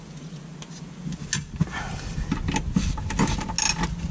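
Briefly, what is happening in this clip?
Hand tools working bolts on a car's underside: a socket ratchet and wrench giving short, irregular metallic clicks and clinks.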